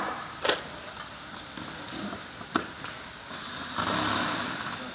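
A few sharp clicks and knocks of hard office-chair parts being handled during assembly, then a louder rustling noise of about a second near the end.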